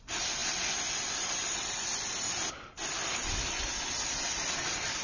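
Aerosol brake cleaner spraying in a steady hissing jet onto a brake disc and caliper. The spray stops briefly twice, once just after the start and once about halfway through, as the nozzle is let go and pressed again.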